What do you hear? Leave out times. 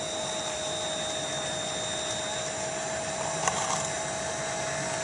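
Steady electric whine of a 1/12-scale RC Liebherr 636 track loader's small drive motors and gearing as it tracks slowly forward.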